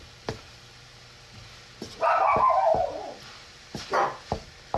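Pet dogs barking: a drawn-out bark that falls in pitch about two seconds in, then three quick barks near the end. A couple of sharp knocks at the start.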